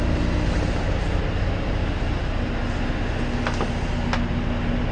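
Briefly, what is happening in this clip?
An RV's onboard generator running steadily, a low hum with a steady tone in it, heard from inside the coach.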